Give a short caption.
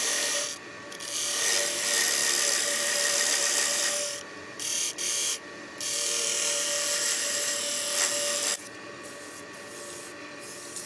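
Wood lathe turning a segmented ring of glued scrap wood.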